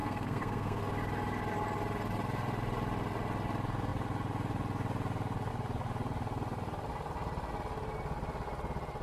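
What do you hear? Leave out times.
Royal Enfield Classic 500's single-cylinder four-stroke engine running under way through a Hitchcock's aftermarket silencer, a steady exhaust note.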